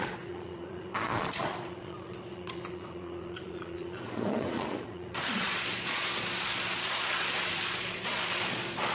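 Handling noises close to the microphone: a few knocks, then a long stretch of rustling, with a faint steady hum underneath.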